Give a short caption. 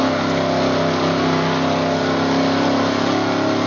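Square-body pickup's engine held at steady high revs as the truck churns through deep mud.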